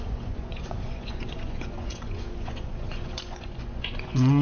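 Close-up eating sounds: chewing with scattered small clicks and crunches. Near the end a short, loud hummed "mmm" from one of the eaters, rising then falling in pitch.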